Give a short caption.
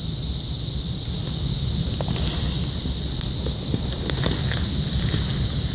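Steady high-pitched insect chorus, with a few sharp clicks and a low rumble underneath.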